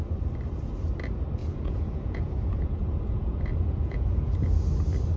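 Car interior while driving: a steady low rumble of engine and tyres on the road, with light clicks about twice a second.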